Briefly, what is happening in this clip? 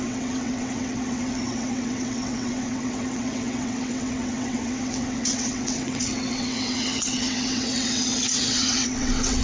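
A steady low electrical hum runs throughout, with scattered light clicks and taps from handling small tools and parts during soldering work.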